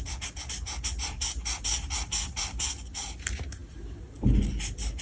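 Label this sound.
marker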